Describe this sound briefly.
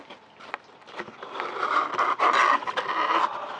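A cardboard box being cut open with a blade.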